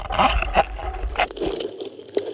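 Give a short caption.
Wind buffeting the microphone and water washing around the hulls of a Hurricane 5.9 Sport catamaran, with clatters and scrapes of the boat's gear and fittings.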